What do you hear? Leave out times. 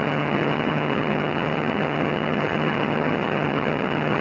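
Jetted alcohol stove burning methanol under a stainless steel mug of water, making a steady, even rushing hiss. The flames are strong and the stove is building pressure.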